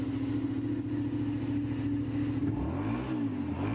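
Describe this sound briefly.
Suzuki Gladius 650 V-twin engine through an upgraded aftermarket exhaust, warmed up and in neutral.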